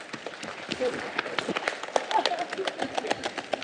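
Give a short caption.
A roomful of people patting their own legs with their hands, a scattered, irregular patter of many quick taps on clothing, with faint voices underneath.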